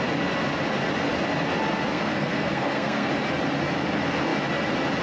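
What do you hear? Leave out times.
Woodshop machinery running steadily.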